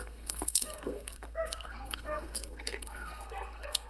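Macadamia nut shells cracking open in a few sharp cracks, the loudest about a second in and another near the end. Repeated short whining calls sound throughout.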